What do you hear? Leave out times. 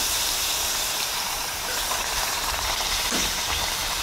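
Spinach puri deep-frying in hot oil: a steady sizzle, with a few light clicks.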